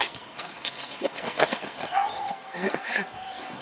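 Several short, sharp animal calls with clicks between them, and a thin steady call held for under two seconds near the end.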